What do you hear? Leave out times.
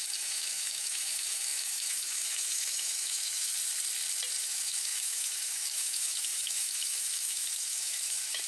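Pieces of meat sizzling in hot oil in a shallow pan, a steady hiss.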